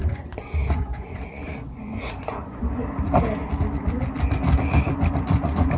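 Pen writing on paper close to the microphone: quick scratchy strokes that come faster and more evenly from about halfway through, with low thuds through the table.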